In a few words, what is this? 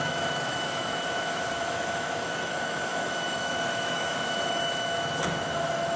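fire engine pump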